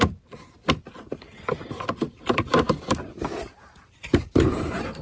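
Hard plastic overhead console and switch panel being handled and turned over by hand: a scatter of light clicks and knocks, the loudest about four and a half seconds in, followed by faint rustling.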